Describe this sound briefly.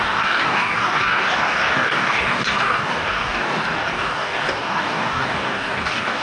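Model railway trains running on the layout: a steady whirring, clattering noise of wheels and motors on the track.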